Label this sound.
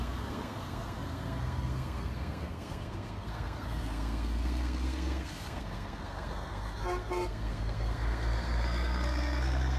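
dump truck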